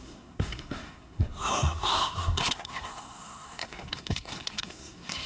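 Several sharp knocks and thumps, with a rustling stretch about one and a half seconds in, from things being handled close to the microphone.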